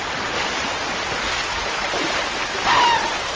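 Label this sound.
river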